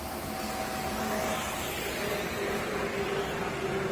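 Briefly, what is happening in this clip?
Large outdoor cooling fan blowing a strong, steady rush of air with a low motor hum, the air blast buffeting the microphone.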